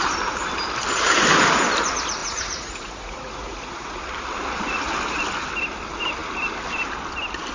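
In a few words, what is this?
water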